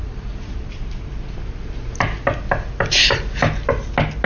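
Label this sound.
door knock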